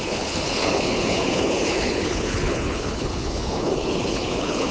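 Small waves washing on a sandy shore, mixed with wind on the microphone: a steady rushing noise.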